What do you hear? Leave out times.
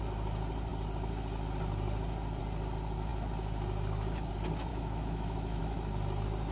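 Diesel engines of a JCB 3DX backhoe loader and a Swaraj 744XT tractor, the tractor's a three-cylinder diesel, running steadily at idle.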